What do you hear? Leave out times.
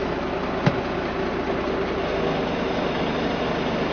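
Truck engine running steadily to drive a truck-mounted hydraulic loader crane that is lifting concrete slabs, with a few short sharp knocks along the way.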